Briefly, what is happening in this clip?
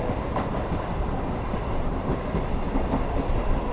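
Electric multiple unit (EMU) suburban train heard from on board, running at speed, with a dense rumble and the wheels clattering over rail joints.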